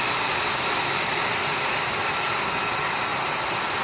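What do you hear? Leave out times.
Twin turbofan engines of an F-22 Raptor running at ground idle.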